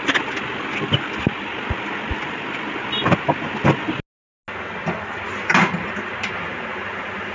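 Scattered knocks and clicks from handling a plastic water purifier and its tube fittings, over steady background noise. The sound cuts out briefly just after the middle, and the loudest knock comes about three-quarters through.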